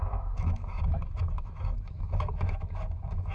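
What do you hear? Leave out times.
Loud low rumble of wind and handling noise on a GoPro's microphone, with scattered knocks and scrapes as the camera moves among the sticks of an osprey nest.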